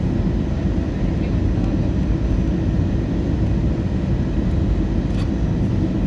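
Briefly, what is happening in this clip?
Steady low rumble of an Airbus A320's jet engines and rushing air, heard from inside the passenger cabin during the approach to landing.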